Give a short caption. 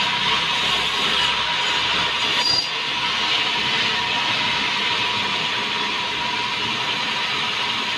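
Sawmill band saw running and cutting through a log.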